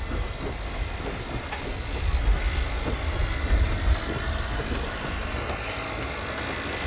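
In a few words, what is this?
steam locomotive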